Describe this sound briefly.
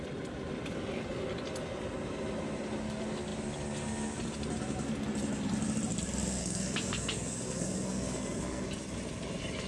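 Egg frying in a steel wok: a steady sizzle over the burner's rumble.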